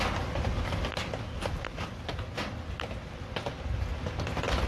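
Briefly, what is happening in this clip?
Chickens pecking and moving about a phone on straw bedding: irregular sharp taps and knocks with rustling, over a steady low hum.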